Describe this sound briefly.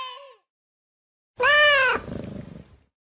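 Domestic cats meowing, one separate meow after another, about twenty in all and varying in pitch and length.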